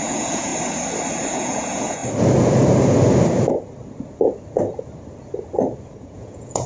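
Steady rushing outdoor noise, cut off about three and a half seconds in; then a knife chopping a red onion on a plastic container lid: about six sharp, irregular knocks.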